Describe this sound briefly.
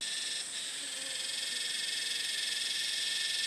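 A loud, steady, high-pitched chorus of cicadas in eucalypt bush.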